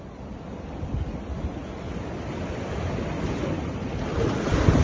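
Sea waves surging in and foaming against a stone sea wall, growing steadily louder as a swell rises up the wall, with wind buffeting the microphone.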